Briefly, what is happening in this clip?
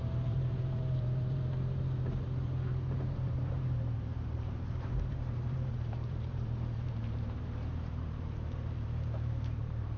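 Chevrolet Colorado ZR2 pickup crawling up a rough dirt trail, heard from inside the cab: a steady low engine and drivetrain drone.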